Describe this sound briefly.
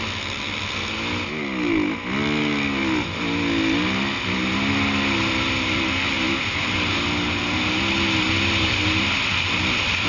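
Kawasaki KX450F dirt bike's single-cylinder four-stroke engine, heard from on the bike, running hard through sand and revving up and down repeatedly as the throttle is worked.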